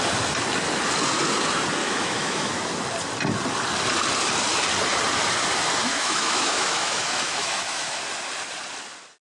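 Small sea waves washing and lapping around a floating plastic dock, swelling about four and a half seconds in, with a brief knock a second before that. The sound cuts off suddenly near the end.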